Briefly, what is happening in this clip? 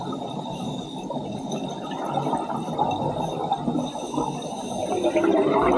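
Underwater scuba exhaust.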